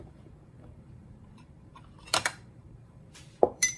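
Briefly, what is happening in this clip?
Metal spoon stirring milky coffee in a ceramic cup, clinking against the cup's sides at irregular intervals.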